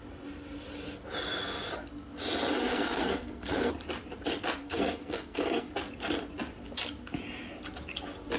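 Rice noodles slurped into the mouth: one long noisy slurp about two and a half seconds in, then a quick run of short sucking slurps over the next few seconds, with softer mouth sounds after.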